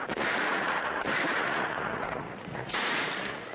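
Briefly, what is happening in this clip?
Film battle gunfire.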